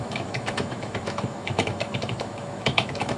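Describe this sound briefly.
Typing on a computer keyboard: irregular key clicks, a few at a time, as a password is typed back in.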